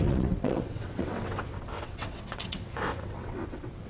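Metal clunks, clicks and creaks as a cam phaser on a Ford 5.4L three-valve engine is worked loose on its camshaft by hand. There is a loud knock right at the start, then scattered clicks and short rattles.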